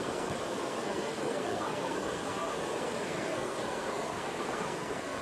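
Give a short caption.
Low surf breaking and washing over a shallow sandy beach, a steady rushing wash of waves. Faint distant voices of bathers rise here and there over it.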